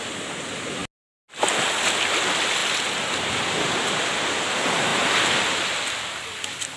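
Strong surf breaking on a beach at high tide, a steady rushing noise with wind on the microphone. The sound drops out completely for about half a second about a second in, then comes back louder and eases off near the end.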